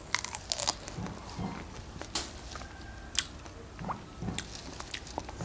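A person chewing a fresh strawberry, with irregular short clicks and smacks of the mouth.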